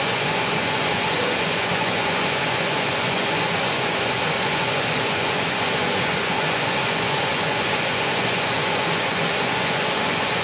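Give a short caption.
Airbus A320 heard from inside the cockpit while taxiing with its engines at idle: a steady, even rushing hiss with a constant humming tone underneath.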